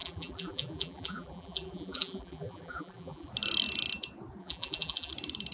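Fishing reel's drag clicking as a hooked carp takes line: slow, irregular ticks at first, a short hiss about three and a half seconds in, then a fast run of clicks.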